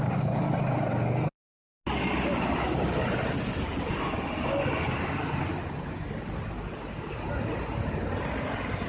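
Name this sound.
bus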